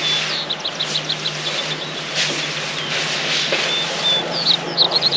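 A songbird calling: short high whistles and rapid trills of about ten notes a second, loudest near the end, over a faint steady low hum.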